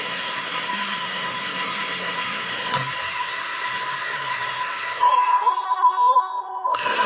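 Milling machine running with a steady hum, broken by one sharp knock about two and a half seconds in. A censor bleep, one steady tone lasting about a second and a half, covers a curse, then the sound cuts abruptly to louder milling of steel.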